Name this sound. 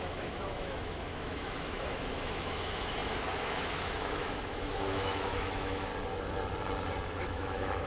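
airship engine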